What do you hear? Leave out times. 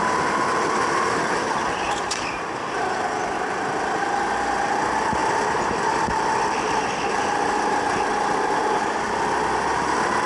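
Go-kart heard from on board.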